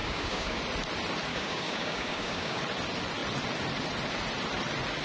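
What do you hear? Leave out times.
Steady rain falling on corrugated metal roofs, an even, unbroken hiss.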